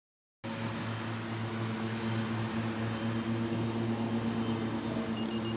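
A steady mechanical hum, a low pulsing drone with several fixed tones above it, that cuts in abruptly under a second in. Its pitch does not rise or fall.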